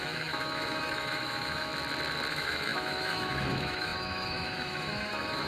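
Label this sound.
quadcopter motors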